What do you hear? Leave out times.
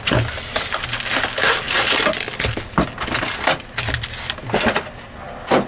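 Football trading-card pack wrappers crinkling and tearing open, with cards being handled, in irregular rustles and clicks.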